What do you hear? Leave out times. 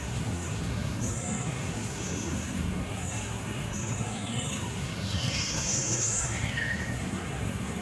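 Several songbirds singing and calling, a busy mix of short chirps and quick down-slurred notes.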